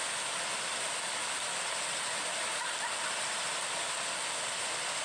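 Steady rushing noise with no distinct events, and a couple of faint light clicks about three seconds in.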